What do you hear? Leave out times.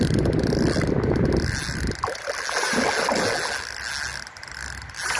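Spinning reel ratcheting as its drag gives line and its handle is cranked while a hooked fish runs, in uneven spells with short lulls.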